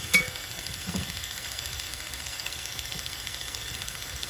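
Marinated steak sizzling steadily on a hot cast-iron grill pan, with one sharp click a little under half a second in and a couple of softer knocks around it.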